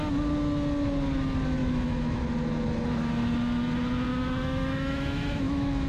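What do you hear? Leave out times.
Two-stroke sport motorcycle engine with Martin Johnson expansion-chamber pipes, heard on board at race pace.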